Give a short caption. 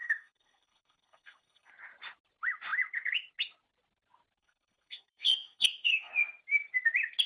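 Cucak ijo (green leafbird) singing.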